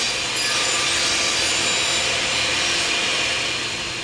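Table saw running steadily as a pine tail board on a miter-slot dovetail sled is pushed into the blade to cut the tail kerfs. The sound eases off slightly near the end.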